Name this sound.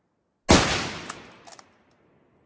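rifle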